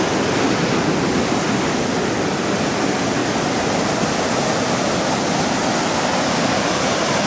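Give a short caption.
Surf breaking on a sandy beach.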